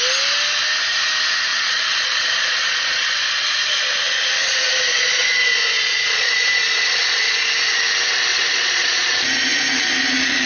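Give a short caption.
High-speed angle grinder with a cutoff wheel cutting continuously into the steel shell of a refrigerator compressor, its motor whine dipping and recovering in pitch now and then.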